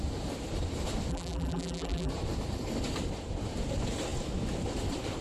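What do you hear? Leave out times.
MEMU electric commuter train running at speed, heard from inside a coach at the window. The steel wheels make a steady rumble on the track, with irregular sharp clacks over the rails.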